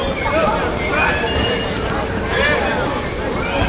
Brighton Beach, Playground, Brooklyn NY, USA - Walking On the Boardwalk Past Brighton Playground
On the boardwalk at Brighton Beach Seashore, Brooklyn, NY, walking past the Brighton Playground. Children playing on swings, young men playing basketball, people speaking Russian on the benches, children in strollers.